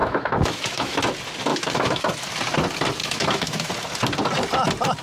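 Heavy rain falling, a dense, continuous patter of drops striking a hard surface close by.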